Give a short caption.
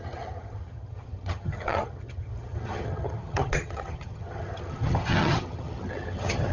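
Irregular light clicks, taps and rustles of hands fastening a plastic zip tie around an armored fiber optic cable on a metal workbench.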